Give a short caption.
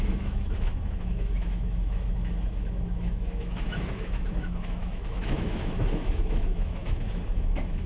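Alexander Dennis Enviro500 MMC double-decker bus running along a wet road, heard from inside the upper deck: a steady diesel engine and drivetrain note with tyre noise.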